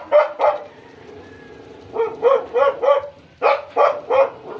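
A dog barking: about ten short barks in three quick bouts, three, then four, then three.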